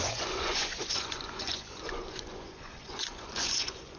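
Dry reeds and grass rustling and crackling as a fishing rod and spinning reel are handled among them, with a short knock just after the start and two louder rustles a little over three seconds in.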